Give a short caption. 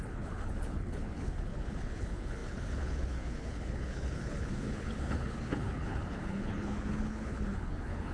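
City street ambience.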